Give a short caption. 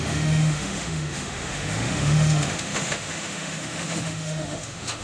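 Jeep Wrangler TJ engine rising and falling in repeated short revs as it crawls over rocks on a steep trail, with a few sharp knocks along the way.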